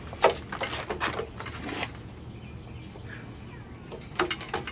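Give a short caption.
Scattered clicks, knocks and rubbing as rubber windshield molding is worked onto a Jeep Wrangler YJ windshield frame and the frame is handled.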